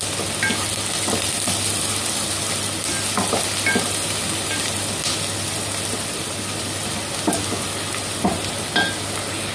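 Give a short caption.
Chopped onion and garlic sizzling as they sauté in oil in a pan, with scattered clicks of a utensil stirring against the pan.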